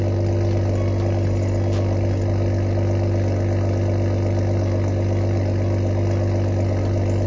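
2021 Toyota Supra A90 idling steadily through a Magnaflow xMod cat-back exhaust with a catless (straight-pipe) downpipe, loud and even; the sound drops away near the end.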